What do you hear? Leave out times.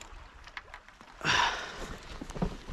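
Wind rumbling on an action camera's microphone, with scrapes, knocks and a couple of sharp clicks as the camera is handled and set down on the rocks.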